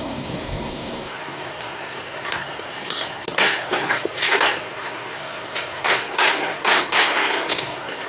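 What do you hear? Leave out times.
Irregular sharp metallic clicks and clinks of a wrench and small steel diesel injector parts being handled on a workbench, during the teardown of mechanical fuel injectors, over a steady low hum.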